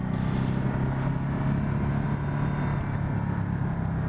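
Ducati Multistrada 1260 S's V-twin engine running on board at a steady pitch, the bike cruising at about 50–60 km/h.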